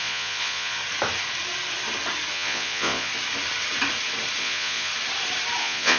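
Chopped onions frying in oil in a stainless steel kadhai, a steady sizzle as they brown, with the metal ladle scraping the pan a few times as they are stirred.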